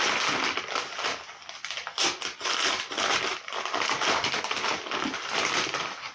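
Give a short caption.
Padded kraft-paper mailer being torn open and crinkled by hand.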